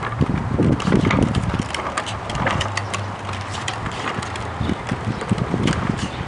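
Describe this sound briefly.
A toddler's plastic tricycle rolling on a concrete sidewalk: its hard plastic wheels make an uneven rumble, broken by many scattered clicks and knocks.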